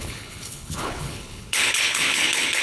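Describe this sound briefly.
Cordless drill-driver whirring in short runs, three in quick succession and a longer one later, backing screws out of a carburetor, between light clicks and taps of small metal parts being handled.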